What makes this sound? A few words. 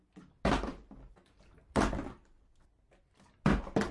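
knocking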